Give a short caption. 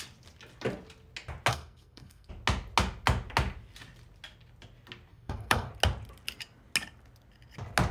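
Irregular sharp knocks and clacks of hard wooden objects and tools being handled. They come in quick clusters of two to five, with short pauses between.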